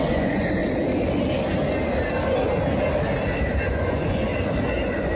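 Freight train of autorack cars rolling past close by: steady noise of steel wheels running on the rails.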